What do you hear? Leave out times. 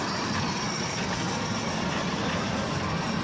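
15-inch gauge miniature train with riders aboard rolling past on its track, over a steady background of crowd noise.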